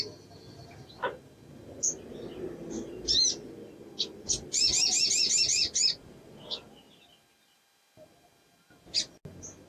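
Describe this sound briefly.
Female olive-backed sunbird calling in breeding condition, the call used to lure males.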